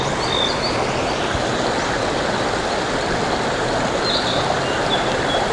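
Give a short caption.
Steady rushing of a shallow mountain stream flowing over gravel, with short high bird chirps over it now and then.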